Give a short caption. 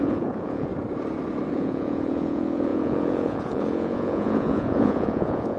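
KTM 450 EXC-F single-cylinder four-stroke enduro engine being ridden hard on a rough dirt trail, its pitch rising and falling with the throttle.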